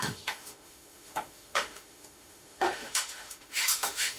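Metal bar clamp clinking and clicking as it is handled and fixed onto a brick wall: a few sharp clicks in the first two seconds, then a busier run of clanks in the last second and a half.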